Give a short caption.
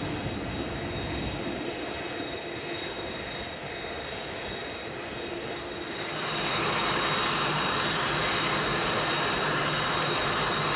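Boeing 747-400ERF freighter's jet engines running, a steady high whine over rumble.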